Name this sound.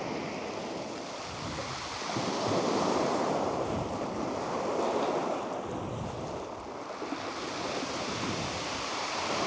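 waves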